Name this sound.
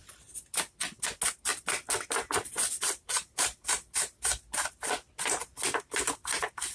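inking tool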